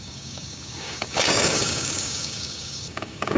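A cast with a spinning rod and reel: a sudden swish about one and a half seconds in, then line hissing off the spool and fading over about a second. A fainter, shorter swish comes near the end.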